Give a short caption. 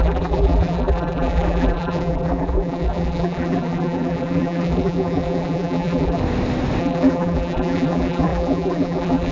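Heavy wind rushing over the microphone of a Suzuki Hayabusa sport bike at motorway speed. The inline-four engine is a faint steady hum underneath.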